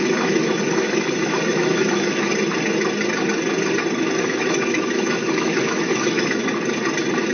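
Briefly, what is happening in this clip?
A steady mechanical running noise, an even hum of machinery that holds unchanged throughout.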